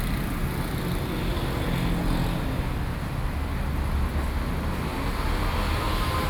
Taipei - Traffic noise
Traffic noise, Sony PCM D50 + Soundman OKM II